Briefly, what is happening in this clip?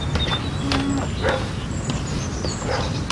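A dog barking a few times over a low background rumble.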